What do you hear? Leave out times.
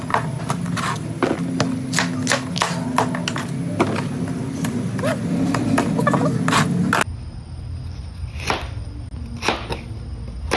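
Kitchen knife chopping okra on a cutting board.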